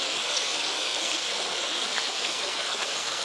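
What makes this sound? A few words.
stream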